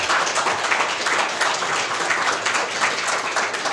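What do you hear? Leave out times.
Audience applauding.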